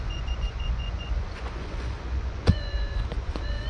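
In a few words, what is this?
metal detector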